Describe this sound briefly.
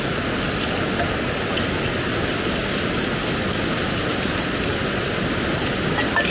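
Portable gas canister stove burning steadily under a steel pot of water, a steady rushing hiss.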